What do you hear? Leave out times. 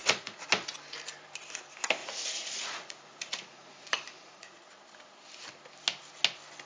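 Knife blade clicking and scraping against the metal side of a springform cake pan as it is run around the rim to loosen the cake.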